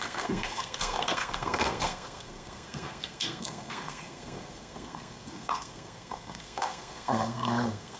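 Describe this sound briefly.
Cutlery clinking and tapping against a dish, irregular light clicks scattered throughout.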